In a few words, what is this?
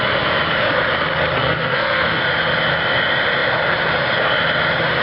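hair dryer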